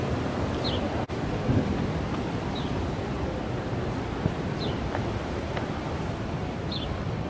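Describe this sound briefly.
Steady rush of ocean surf.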